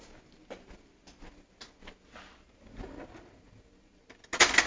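Scattered faint clicks and knocks off-camera, then about four and a half seconds in a short loud sliding rattle ending in a sharp click: a kitchen drawer being opened while a knife is fetched.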